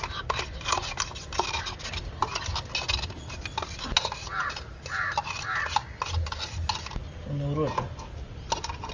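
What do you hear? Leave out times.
Ghee being scraped out of a metal tin into an aluminium pot.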